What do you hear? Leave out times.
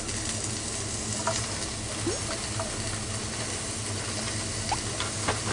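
Thinly sliced pork belly sizzling on a hot grill plate.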